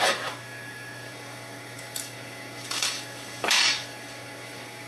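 Small handling sounds of fly-tying tools and materials on a wooden tabletop: a brief rustle at the start, a couple of faint ticks, and one sharp click about three and a half seconds in, over a faint steady hum.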